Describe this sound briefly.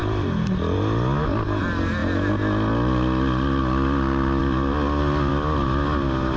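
ATV (quad) engine heard close up from on board, revving hard under racing throttle.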